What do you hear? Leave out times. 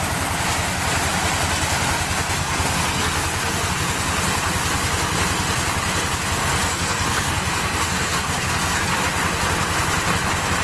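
Diesel-driven mobile corn sheller running steadily under load. The engine and threshing drum hum on evenly, with a constant hiss of cobs being shelled and kernels pouring out.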